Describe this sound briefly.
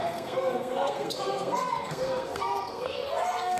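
Live basketball play in a large, echoing sports hall: the ball bouncing on the court and many short, high sneaker squeaks on the floor throughout, with players' voices among them.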